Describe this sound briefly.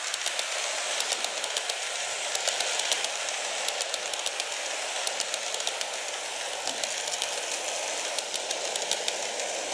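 N-gauge Greenmax Tobu 50050 series model train running on plastic track: a steady whirr of its motor and wheels with many small rapid clicks from the wheels over the rail joints.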